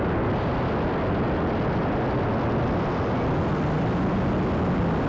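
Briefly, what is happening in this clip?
Loud, steady rush of airflow buffeting the onboard camera's microphone on an RC glider in flight, with a few faint brief whistles.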